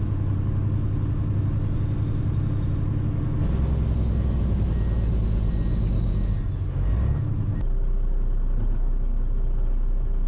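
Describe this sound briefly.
Heavy diesel truck engine running, with the sound jumping abruptly several times as if between separate stretches of driving.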